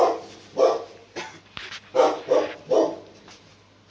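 Dog barking in short barks, with a quick run of three about two seconds in.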